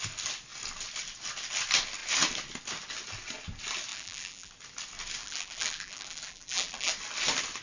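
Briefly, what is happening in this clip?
Foil trading-card pack wrappers crinkling and tearing as packs are handled and ripped open by hand: dense crinkling with frequent sharp crackles.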